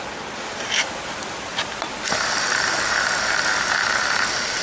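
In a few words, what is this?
zoom motor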